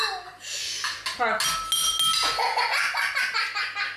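Cutlery clinking and scraping on dinner plates, with one ringing metal clink about two seconds in. A child's voice and laughter run through it.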